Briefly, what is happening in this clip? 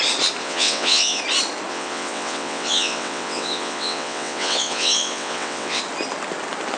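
Steady rain falling, with birds chirping over it in short, sharp high calls.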